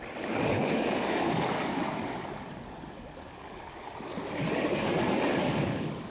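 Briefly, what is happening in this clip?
Small Black Sea waves breaking and washing over a pebble shoreline.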